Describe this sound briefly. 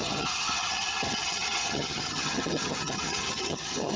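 Steam hissing steadily from BR Standard Class 5 steam locomotive 73156.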